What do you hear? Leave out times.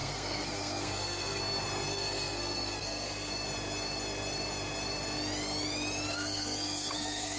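Bush WMDF612W washing machine's drum motor whining as it tumbles a sudsy wash load.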